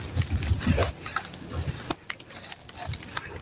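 Dry sand-cement clumps crushed and crumbled in the hands: many small crunching crackles over a gritty hiss of grains pouring through the fingers, with a few soft low thuds in the first second.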